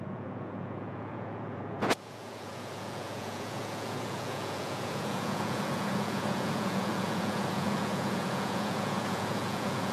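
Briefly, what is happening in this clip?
Steady in-flight noise of a Dornier 328 airliner during its descent, heard from inside: a constant rushing hiss of engines and airflow over a steady low hum.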